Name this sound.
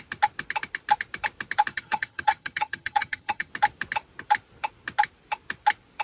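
hazard flasher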